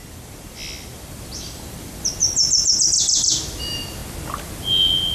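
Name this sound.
bird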